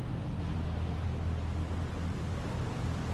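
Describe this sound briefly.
A tour boat's engine running with a steady low drone, over a constant rush of water and wind.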